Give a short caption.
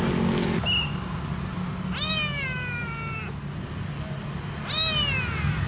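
A small stray kitten meowing over and over, crying for food.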